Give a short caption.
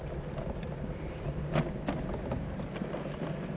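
Outdoor street ambience: a steady low rumble with scattered clicks and knocks, and a few brief high chirps.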